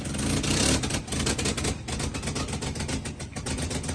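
1952 Chevrolet truck's inline-six engine running with a rapid, even beat, loudest and fastest about a second in, then settling to a steady run.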